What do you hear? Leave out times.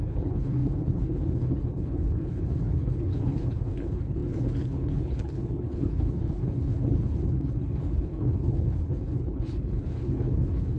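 Steady low rumble of a vehicle travelling along a highway: engine, tyre and wind noise.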